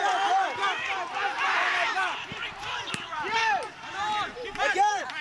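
Several voices shouting and calling out, overlapping, with two brief sharp knocks, one midway and one near the end.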